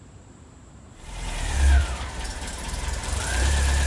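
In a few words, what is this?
car engine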